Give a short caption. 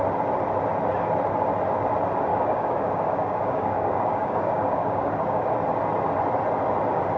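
Maytag Neptune front-loading washers running a spin cycle, a steady, loud mechanical whir with no change in pitch or level.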